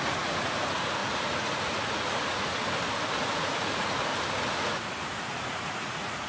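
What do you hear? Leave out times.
Mountain creek rushing over rocks in small cascades, a steady rush of water.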